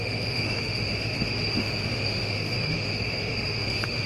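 Night insect chorus, a steady high-pitched trill that does not change, over a low steady hum.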